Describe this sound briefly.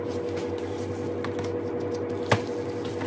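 Scattered small clicks and taps of new fuel injectors and their retainer clips being handled and snapped together.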